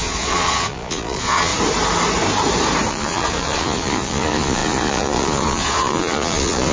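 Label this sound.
pressure washer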